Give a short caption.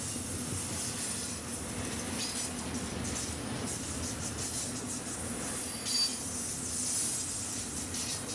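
Intermodal freight cars rolling past close by: a steady rumble of steel wheels on rail, with short high-pitched wheel squeals coming and going throughout.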